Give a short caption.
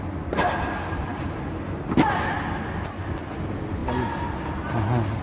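Tennis balls being struck by racquets in a rally.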